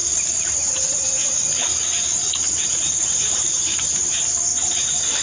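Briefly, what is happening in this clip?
Insects chirring in a steady, unbroken high-pitched drone, with a few faint scattered clicks over it.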